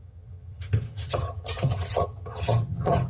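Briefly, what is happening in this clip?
Metal spoon scraping and clinking against a stainless steel pot as chocolate cookie dough is scooped out, in irregular bunches of short scrapes and knocks.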